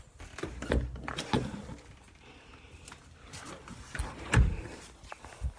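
Handling noise from a phone being carried and moved close to the body: a few scattered knocks and bumps, the loudest a sharp thump about four seconds in.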